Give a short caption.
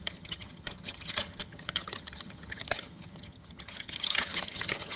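Plastic wrapping of a Magic: The Gathering tournament pack being torn and crinkled as the box is opened and the card stack unwrapped, in stretches of rustling with scattered sharp clicks.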